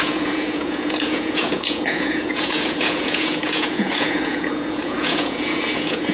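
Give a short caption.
Close-up eating sounds: chewing, and a hand picking at a burger on its crinkly foil wrapper, a scattered run of short clicks and crackles over a faint steady hum.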